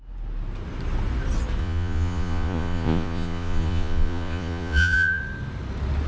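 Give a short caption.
Road traffic passing while riding along a street, with steady low rumble and noise.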